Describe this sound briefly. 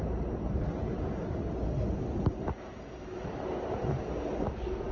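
R68-series subway train running at speed through a tunnel: a steady rumble of wheels on rail and traction motors.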